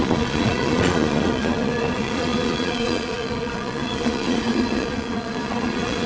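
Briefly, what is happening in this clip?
A CSX freight train's open-top gondola cars rolling past close by: steel wheels rumbling and clacking over the rails, with a steady squealing tone from the wheels on the rail.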